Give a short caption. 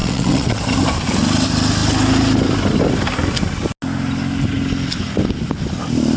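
Large adventure-touring motorcycle engines running as the bikes ride a gravel mountain track, the engine note rising and falling with the throttle.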